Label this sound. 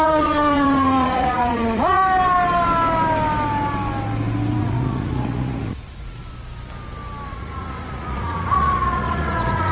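police siren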